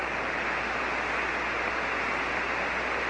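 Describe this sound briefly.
Steady static hiss from an HF ham radio receiver on 40-metre SSB, with no station transmitting: open band noise filling the receiver's voice passband, with a faint low hum underneath.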